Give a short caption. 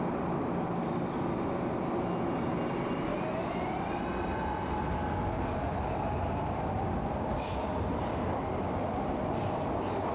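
SEPTA Market-Frankford Line train pulling out of an elevated station.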